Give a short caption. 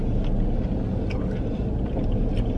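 Steady low hum of a vehicle cabin, the van's engine or climate fan running while parked.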